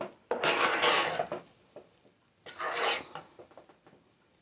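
A metal spoon stirring and folding thick mashed potatoes in a stainless steel saucepan: two scraping, squishing strokes, one about half a second in and one about three seconds in.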